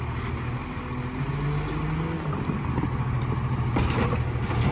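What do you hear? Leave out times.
Lodal EVO split-body garbage truck's engine running steadily.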